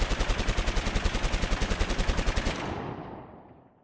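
Rapid automatic gunfire: an unbroken burst of about a dozen shots a second for nearly three seconds, then dying away over the last second.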